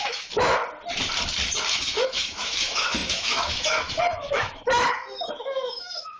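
German shorthaired pointers barking, yipping and whining excitedly at a cat they have spotted, in quick short calls; near the end the barking gives way to quieter whines.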